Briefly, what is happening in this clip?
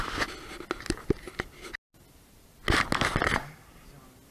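Two bursts of close rustling and crackling with sharp clicks near the microphone.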